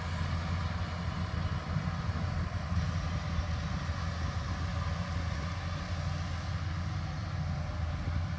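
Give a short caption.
Shantui crawler bulldozer's diesel engine running steadily as it works.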